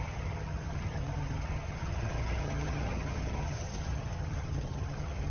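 Lada Niva engine running under load while the car drives off-road, heard from on board. The revs rise and fall briefly about three seconds in.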